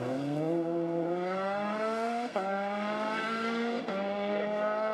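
Rally car engine accelerating hard out of a corner. The revs climb steadily and drop sharply at two upshifts, about two and a half and four seconds in, then climb again.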